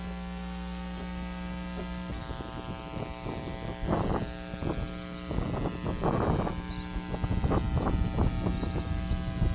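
Steady electrical hum on a nest-cam microphone. From about four seconds in come several bursts of crackling and rustling sticks as bald eagles shift branches and nest material in the nest.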